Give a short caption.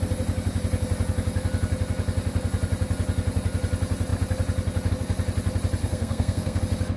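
Large sawmill band saw running steadily as mango wood is fed through it, a constant engine-like machine drone.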